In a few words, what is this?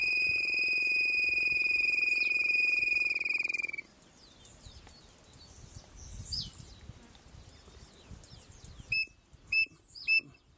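quail call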